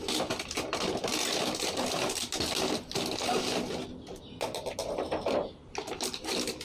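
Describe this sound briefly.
Clear plastic blister tray and cardboard box of a toy figure set being handled and pulled apart: a dense run of crackling and clicking, with a couple of short lulls.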